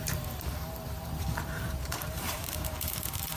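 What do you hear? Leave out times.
Wood cooking fire crackling faintly as the firewood catches.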